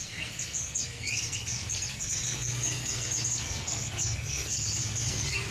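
Several caged songbirds chirping: a quick, unbroken stream of short, high chirps with a few lower notes, over a steady low hum.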